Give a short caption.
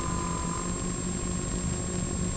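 The twin electric motors and propellers of a Multiplex Twinstar II RC plane, heard from on board, running with a steady whine of two slightly different pitches over air rush.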